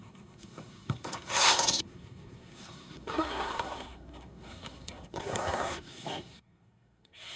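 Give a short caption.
Hand tools rubbing and knocking on mahogany boards as they are measured and marked.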